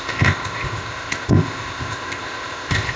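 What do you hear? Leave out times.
Hot-air soldering station blowing steadily.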